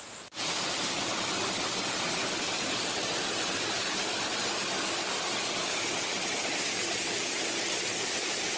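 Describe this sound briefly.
High-pitched insect chirping in an even, pulsing rhythm over a quiet woodland background.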